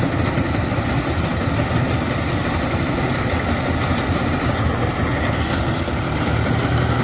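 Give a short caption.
Tractor-mounted maize harvester working a corn field: a John Deere tractor engine drives a Standard TSC-513 harvester's threshing machinery with a steady running hum.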